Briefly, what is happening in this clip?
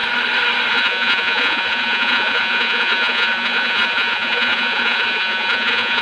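Electric countertop blender running steadily at constant speed, beating eggs into a froth; a loud, unbroken motor whine.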